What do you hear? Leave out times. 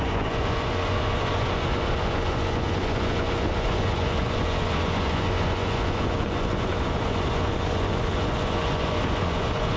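25 hp Yamaha four-stroke outboard running steadily at high throttle, with water rushing and spraying past the transom.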